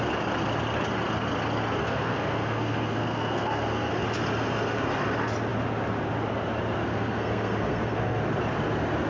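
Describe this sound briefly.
Steady city road traffic: a continuous wash of vehicle noise with a low, even engine hum from heavy vehicles such as buses or trucks.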